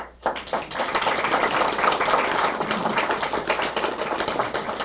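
A roomful of people applauding, the clapping swelling in about half a second in and keeping up as a dense, even patter.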